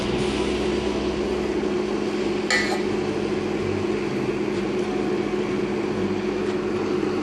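Steady electric hum of a Geepas electric cooktop running under a pot, with one short click about two and a half seconds in.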